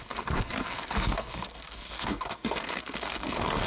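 Hands rummaging through a cardboard box of PVC electrical conduit bends, junction boxes and plastic-wrapped fittings: plastic packaging crinkling and rigid plastic parts clicking and knocking together, in irregular bursts of rustles and clacks.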